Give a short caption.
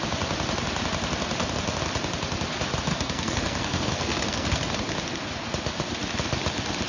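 Many machine guns firing at once in sustained, rapid automatic fire.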